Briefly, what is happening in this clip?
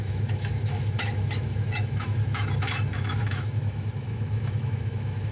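A steady low mechanical hum runs throughout.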